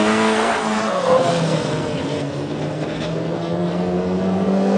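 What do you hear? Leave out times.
Fiat Seicento rally car's small four-cylinder engine held at high revs as the car passes.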